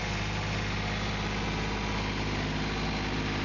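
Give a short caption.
Small diesel engine of a Yanmar YM1610 mini tractor running steadily at low revs.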